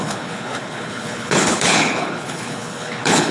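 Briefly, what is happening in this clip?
Boxing gloves hitting focus mitts in short combinations.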